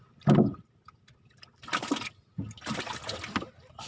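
Water splashing and trickling in several short bursts, with a louder thump about half a second in.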